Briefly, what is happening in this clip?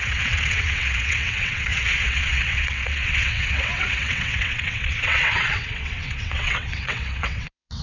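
Stir-fry of beef and vegetables sizzling in a frying pan while a slotted metal spatula stirs and scrapes it, with scattered clicks.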